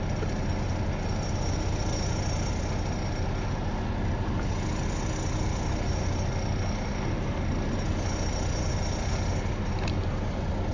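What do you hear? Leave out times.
Fishing boat's engine running steadily, a low hum.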